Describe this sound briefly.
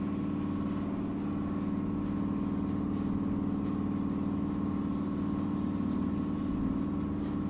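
Steady hum of a trolleybus heard from inside the cabin, made of several held low tones, with scattered light clicks.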